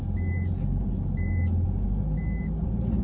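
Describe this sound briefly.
Nissan Skyline R34 GT-T's turbocharged straight-six running at low speed, heard from inside the cabin as a steady low rumble.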